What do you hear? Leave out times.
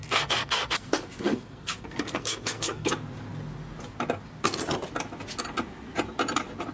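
Hand-tool work on metal: a spanner tightening a nut and bolt that fix a steel hinge bracket to the bench grinder's steel base, heard as many short metallic clicks and knocks.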